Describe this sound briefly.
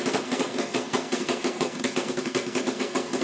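Yamaha Jupiter drag-bike engine, a four-stroke single bored to 200cc, fires up and settles into a steady idle, pulsing rapidly and evenly through its open racing exhaust.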